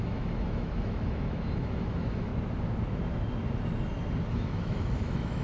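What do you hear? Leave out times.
FPV racing drone's brushless motors and propellers heard through its onboard GoPro: a steady low rumble of wind and vibration with a couple of brief knocks.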